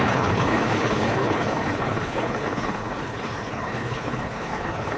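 Heavy firefighting helicopter flying low overhead: a steady, loud rush of rotor and turbine noise.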